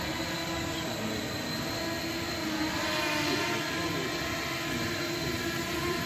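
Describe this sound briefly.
Small quadcopter drone's electric motors and propellers buzzing with a high whine, the pitch rising and falling as the throttle changes.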